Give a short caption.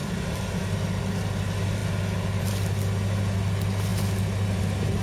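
Kubota M7171 tractor's 6.1-litre four-cylinder diesel engine running steadily under load while pulling a reversible plough through the soil, with scattered short clicks.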